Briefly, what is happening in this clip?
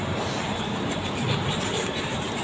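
Newspaper wrapping being pulled open and crumpled by hand, crinkling and crackling in short bursts.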